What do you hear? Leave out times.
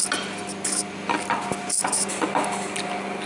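Eating by hand from ceramic plates: fingers working through rice and chicken on the plates.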